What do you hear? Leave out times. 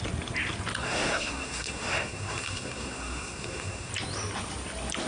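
Crunching and chewing of a crispy, deep-fried soya chunk pakora. There are several sharp crunches.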